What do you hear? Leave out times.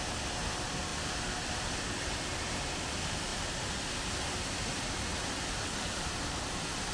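Loud, steady rush of a large mountain waterfall cascading through a narrow rock gorge.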